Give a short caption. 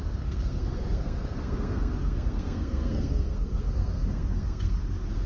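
Steady low rumble of city street ambience with traffic.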